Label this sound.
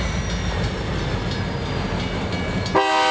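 locomotive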